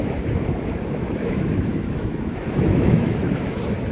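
Sea waves washing against shore rocks, with wind buffeting the microphone; the wash swells a little louder about three seconds in.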